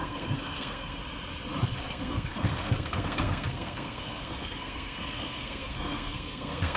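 Brazing torch flame hissing steadily as it heats a brazed copper refrigerant line joint on an air-conditioning compressor to loosen it, with a few brief low bumps.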